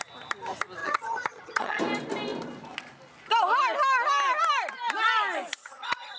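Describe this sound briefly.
Spectators shouting and cheering.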